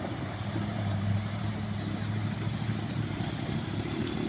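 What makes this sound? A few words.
motorcycle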